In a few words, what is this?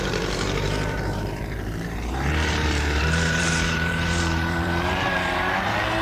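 floatplane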